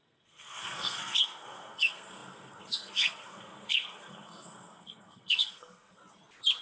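Recorded house finch calls: about ten short, sharp chirps over a steady faint hiss, starting about half a second in.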